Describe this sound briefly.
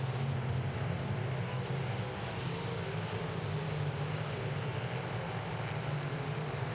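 A field of dirt-track race cars racing on a dirt oval, their engines running together in a steady, loud blend.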